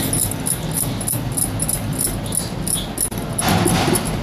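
Metal spoon stirring thick yogurt and ground spices in a glass bowl, with light clinks and scrapes against the glass repeating about three times a second.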